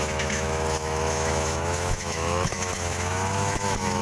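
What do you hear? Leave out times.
Backpack brush cutter engine running.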